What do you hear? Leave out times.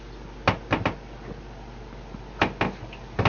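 A few light knocks and clicks from doors or cabinet fittings being handled in a small boat bathroom, coming in small clusters of two or three.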